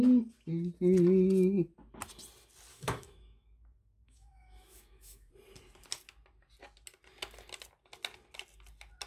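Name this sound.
plastic handling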